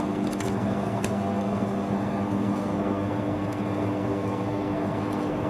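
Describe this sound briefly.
Maksindo MKS-0.5 electric coconut-milk and fruit press running steadily while it presses crushed pineapple: a constant machine hum, with a few faint ticks.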